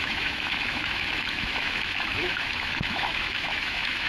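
Steady rushing of running water, with faint, indistinct voices in the background and a single sharp knock about three seconds in.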